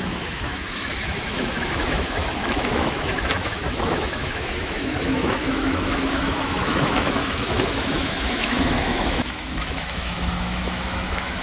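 Road traffic passing outdoors, with wind buffeting the microphone. A faint steady engine hum comes in during the second half.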